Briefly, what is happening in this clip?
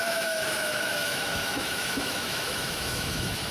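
JR East E233-2000 series electric commuter train entering the station and braking past.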